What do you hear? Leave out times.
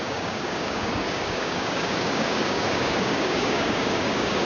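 Steady rushing of ocean surf breaking on a sandy beach, with wind on the microphone.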